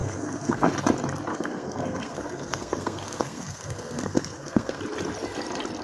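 Marinated fish deep-frying in hot oil in an iron kadai: a steady sizzle and bubbling with many small crackles and pops throughout.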